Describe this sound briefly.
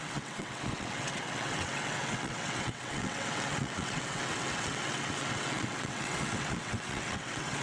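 John Deere 7810 tractor's six-cylinder diesel engine running steadily under load, pulling a silage wagon full of grass.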